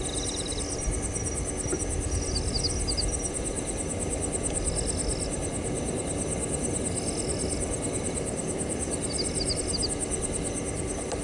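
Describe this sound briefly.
Night insect chorus: crickets trilling steadily at a high pitch.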